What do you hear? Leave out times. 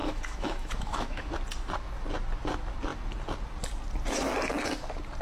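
Close-miked noodle eating.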